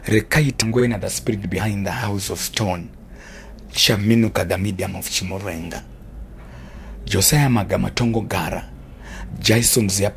The Book Cafe, Harare, Zimbabwe - The Black Poet recites “Africa, my Wonderland…”
The Black Poet aka Mbizo Chiracha recites his work for my mic in the small accountant’s office at the Book Café Harare, where he often presents his songs during Sistaz Open Mic and other public events. In the middle of the piece the poet asks: “Where are you African names? In which clouds are you buried…?”